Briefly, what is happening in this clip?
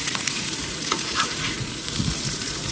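Boiled potato chunks frying with chopped onion and garlic in a nonstick pan: steady sizzling, with scattered light knocks as they are stirred and turned.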